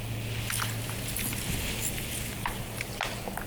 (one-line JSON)
{"title": "Turku University Botanical Garden, Turku, Finland - Water lilies crackling on a pond", "date": "2020-07-17 16:36:00", "description": "A warm day at the Turku University Botanical Garden. The numerous water lilies make a distinct crackling sound. Zoom H5 with default X/Y module. Gain adjusted and noise removed in post.", "latitude": "60.44", "longitude": "22.17", "altitude": "4", "timezone": "Europe/Helsinki"}